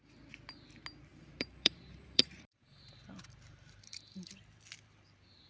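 Walnuts being cracked open with a small stone on a stone base: a series of sharp knocks and shell cracks, the two loudest about two seconds in, then fainter clicks of the broken shells being handled.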